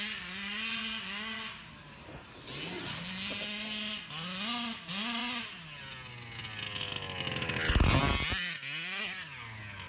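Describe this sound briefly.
Large-scale RC buggy's motor revving up and down again and again as the car is driven hard, its pitch rising and falling with the throttle.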